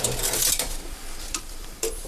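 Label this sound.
hand tools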